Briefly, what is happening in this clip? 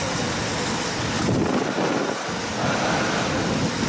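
Wind buffeting the microphone over a steady low rumble and a faint hum from the berthed ferry's machinery.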